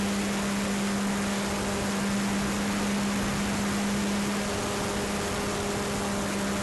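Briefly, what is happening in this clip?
Model airplane's motor and propeller at full throttle, heard from a camera on board: a loud, steady drone that starts suddenly on the takeoff run and holds one pitch through the climb, over a constant rush of air.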